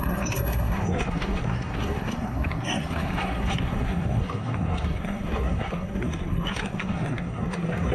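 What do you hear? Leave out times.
Kubota mini excavator's diesel engine running steadily while the machine swings, works its boom and travels on its tracks, with frequent clanks and scrapes from the tracks and blade on the gravel.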